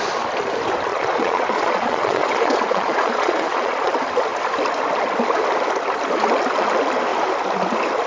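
River current rushing steadily, an even hiss of flowing water with no breaks.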